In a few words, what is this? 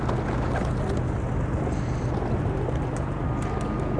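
waterbirds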